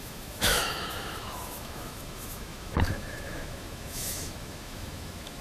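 A sighing exhale near the start, then a single sharp mouse click about three seconds in, over faint room tone.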